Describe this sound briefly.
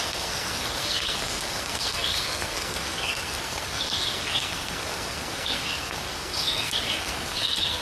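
Small birds chirping continuously, many short high chirps, over a steady background hiss.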